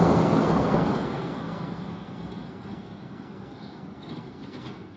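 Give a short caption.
A road vehicle driving past.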